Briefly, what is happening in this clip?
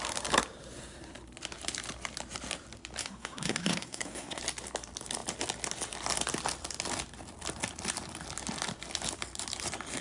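Metallised foil snack packet crinkling loudly in the hands as it is opened and handled, in an irregular run of crackles.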